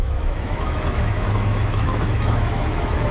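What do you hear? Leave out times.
Steady motor-vehicle noise: a low rumble with an even hiss over it.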